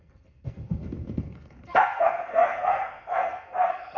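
Dog barking repeatedly in an agility run, about two to three barks a second, starting about two seconds in after a second of low thudding.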